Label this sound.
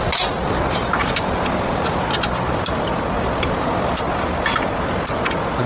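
wrench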